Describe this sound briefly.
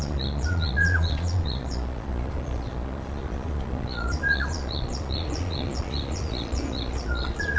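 Wild birds singing in a leafy forest.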